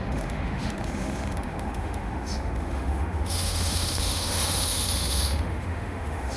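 Outdoor garden ambience: a steady low rumble of wind on the microphone, with a few short high chirps of small birds spaced a second or two apart. About three and a half seconds in, a high hissing buzz sets in for about two seconds, then stops.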